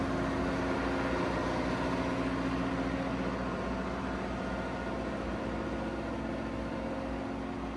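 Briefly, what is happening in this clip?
Steady drone of diesel machinery running in a tugboat's engine room, a constant hum with several held tones over a low rumble, growing gradually fainter.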